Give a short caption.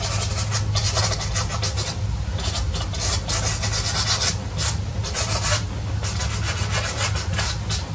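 Soft pastel stick rubbing across paper in quick, repeated short strokes.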